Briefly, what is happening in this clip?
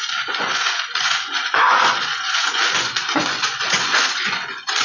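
Irregular soft crackles and pops from chayote and ground-meat broth heating in an aluminium wok over a gas burner, with a few sharper clicks among them.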